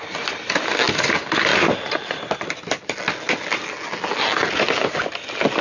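Stiff clear plastic blister packaging of a carded action-figure two-pack crinkling and crackling as hands press and pull at it to open it, loudest about one and a half seconds in.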